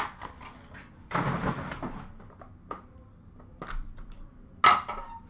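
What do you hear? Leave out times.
Trading card box and clear plastic card case being handled: a series of sharp clicks and knocks.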